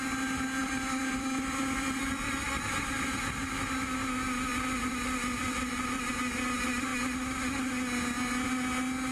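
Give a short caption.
Gas two-stroke engine of an RC hydroplane boat running flat out with a steady buzz.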